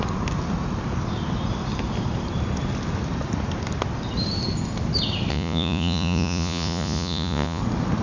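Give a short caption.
Campfire crackling, with scattered sharp pops over a low steady rumble. A small songbird sings two runs of quick high notes that step downward.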